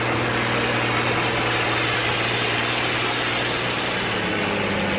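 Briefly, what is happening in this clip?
International Harvester 5288 tractor's six-cylinder turbo diesel engine running steadily under load while pulling a six-bottom moldboard plow.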